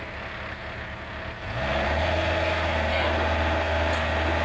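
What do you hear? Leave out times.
Takeuchi TB250 mini excavator's diesel engine running, first at low speed with a pulsing beat.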